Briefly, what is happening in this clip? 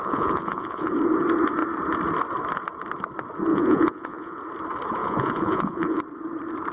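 Muffled underwater sound picked up by a submerged camera.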